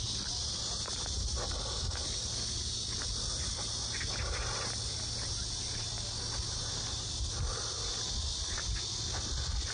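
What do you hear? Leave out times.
A steady, high-pitched chorus of insects droning without a break, with irregular low bumps underneath.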